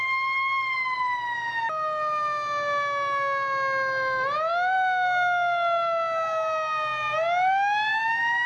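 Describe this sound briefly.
Fire truck sirens wailing.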